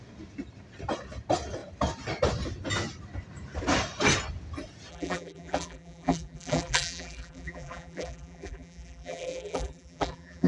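Freight train of covered hopper cars rolling slowly past, with irregular metallic clanks and clicks from the cars' wheels and running gear over a low rumble.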